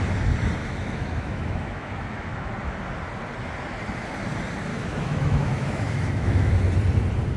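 Traffic on a town street: steady road noise from vehicles, easing in the middle and growing louder again in the second half as a vehicle passes, then cutting off suddenly just before the end.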